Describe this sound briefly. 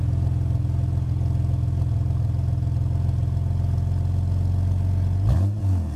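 BMW 330i's N52 inline-six through an Active Autoworke Signature muffler-replacement exhaust, warm-started. The starter cranks briefly.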